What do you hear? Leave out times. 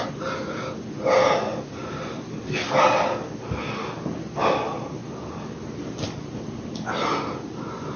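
A man breathing hard through his mouth, out of breath while recovering from a long run of push-ups.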